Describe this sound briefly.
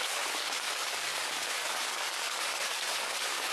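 Cobia steaks frying in oil in a wok.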